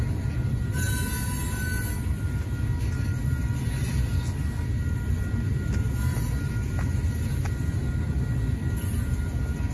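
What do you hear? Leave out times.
Two freight trains passing at once: the tank cars of an oil train rolling through a level crossing and a double-stack container train on the bridge above, a steady low rumble of wheels on rail. A thin steady wheel squeal runs under it.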